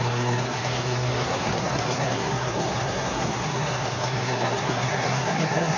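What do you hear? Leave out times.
Lima OO-gauge Class 20 model diesel locomotive running on the track.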